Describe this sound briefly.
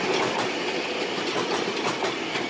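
Long Island Rail Road electric multiple-unit train passing close through an interlocking, its wheels clicking over rail joints and switches.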